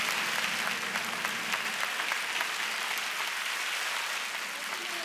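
Audience applauding steadily, a dense crackle of many hands clapping, with a few voices faintly heard through it near the end.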